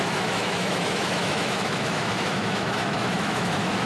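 Loud, steady rumbling scrape of a heavy object dragged over the road surface on chains or ropes, with no break.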